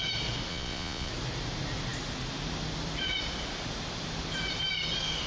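Short animal calls, brief pitched notes repeated a handful of times with pauses between, over a faint steady outdoor background.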